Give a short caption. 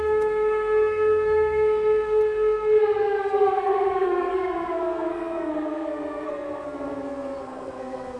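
WWII Elektror electromechanical air-raid siren, its 9-port high-tone unit sounding a steady howl at about 420 Hz, heard from a distance together with an E57 siren.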